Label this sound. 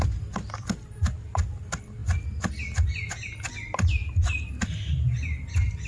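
mortar and pestle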